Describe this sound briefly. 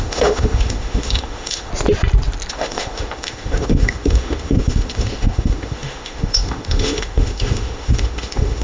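Close-up wet chewing and lip-smacking as two people eat rajma (kidney bean curry) and rice by hand, with irregular sticky clicks and squelches throughout.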